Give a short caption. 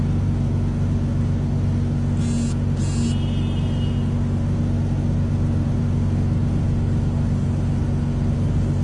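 Steady low machine hum made of several level tones, unchanging throughout.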